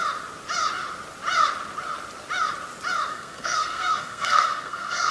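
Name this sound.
crow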